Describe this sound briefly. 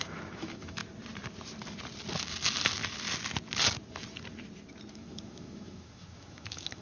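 A soft steamed flower bun being torn and unrolled by hand close to the microphone: soft tearing and rustling of the dough.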